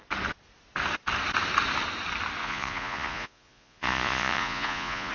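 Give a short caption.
City street noise: passing traffic on a wet road, mixed with wind on the microphone.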